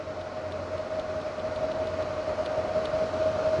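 Everlast PowerTIG 210EXT inverter TIG welder switched on and running through its power-up warm-up: its cooling fan rushes steadily under a constant whine.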